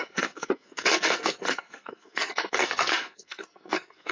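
Cardboard door of a Kinder chocolate advent calendar being pried open by hand: irregular scraping, crinkling and clicking of card and the wrapped chocolate, in several short bursts.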